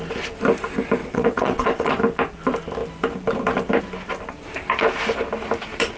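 Irregular small clicks and taps of a Kaiweets KM201 pocket multimeter's plastic case and its test leads being handled on a tabletop, while its battery-cover screw is undone with a small Phillips screwdriver.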